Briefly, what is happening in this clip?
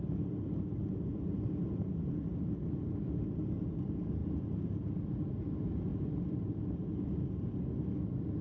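Boeing 737-600 jet engines at takeoff thrust heard from inside the cabin.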